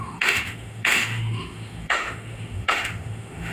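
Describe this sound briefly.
A bolo hacking into a bamboo culm to split it lengthwise: about eight sharp, irregularly spaced chops.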